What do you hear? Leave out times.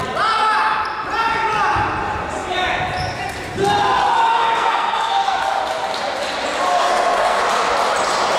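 Players' shouts echoing in a sports hall.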